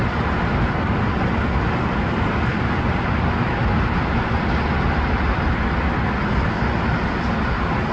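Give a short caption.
Steady noise of road traffic and trains, heard from high above a busy railway and highway.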